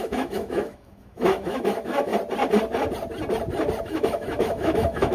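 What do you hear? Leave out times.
Veritas crosscut back saw (16 teeth per inch) ripping along the grain of a board: quick, even push-pull strokes in two runs.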